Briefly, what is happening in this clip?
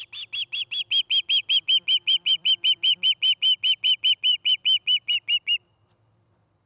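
Juvenile osprey calling.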